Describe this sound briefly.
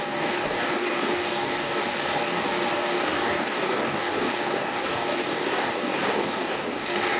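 Engine running steadily and driving a circular sawmill, its large saw blade spinning, with a steady multi-tone drone.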